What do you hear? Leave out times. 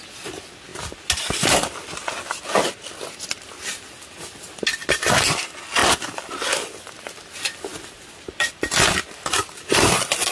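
Rubber boots treading on loose, clumpy freshly dug soil.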